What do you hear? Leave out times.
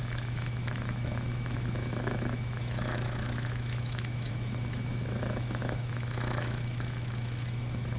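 Kitten purring steadily at close range while it kneads, with soft rustling and scratching from its paws working the cloth.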